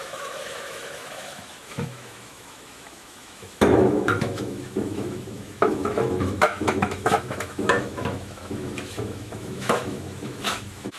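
Fuel pouring from a metal jerry can through a plastic funnel into a portable generator's tank, a steady trickling for about two seconds. A thump follows. From about three and a half seconds in, a much louder run of irregular knocks and clatter continues to the end.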